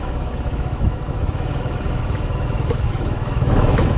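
Single-cylinder motorcycle engine running, with a few sharp knocks, getting louder near the end.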